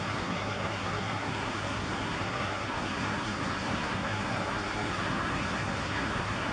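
A 24V 250W brushless geared front hub motor running up to its full speed of 12.2 mph: a steady whirring noise, with a thin high whine joining about halfway in.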